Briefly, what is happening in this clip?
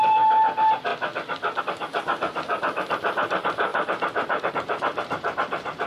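Model steam locomotive's Loksound 5 sound decoder playing a GWR Hall class steam sound file through its megabass speaker: a steady, rapid run of exhaust chuffs that fades as the model runs away and grows loud again as it returns.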